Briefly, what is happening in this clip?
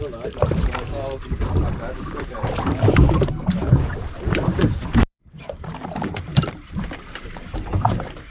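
Indistinct voices of people on a fishing boat's deck over the noise of the boat on the water.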